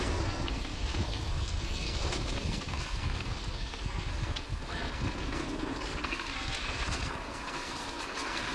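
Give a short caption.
Wind buffeting the microphone of a camera on a moving mountain bike, with the rumble and clatter of the bike rolling over a rough trail.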